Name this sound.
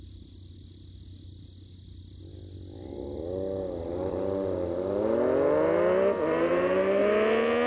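motorcycle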